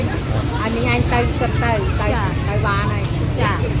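Voices talking close by over a steady low rumble of traffic and motorbike engines in a busy street market.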